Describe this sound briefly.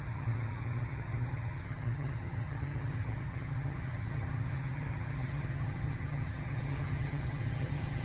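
Diesel-electric freight locomotives approaching and passing.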